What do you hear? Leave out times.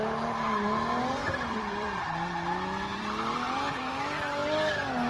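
Drift car's engine revving hard, its note rising and falling again and again as the throttle is worked, with tyres screeching as the car slides sideways.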